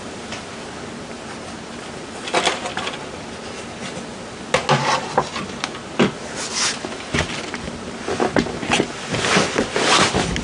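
A laptop's base cover being lifted off and handled: scattered clicks and knocks of the cover and chassis, the loudest about four and a half seconds in, with a cluster of lighter taps near the end.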